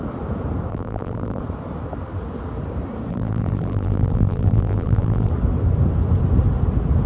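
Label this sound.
ship engine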